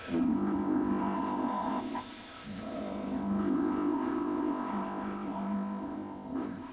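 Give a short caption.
Steam whistle of Frisco 1630, a 2-10-0 Decapod steam locomotive, sounding a chord of several steady tones in three blasts, the last the longest. Escaping steam hisses underneath as the engine moves off.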